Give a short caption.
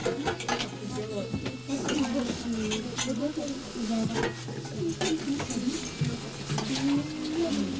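Metal pot and enamel mugs being handled.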